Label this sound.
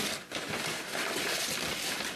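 paper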